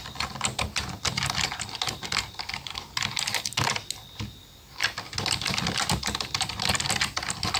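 Fast typing on a computer keyboard, a dense run of key clicks with a pause of about a second near the middle.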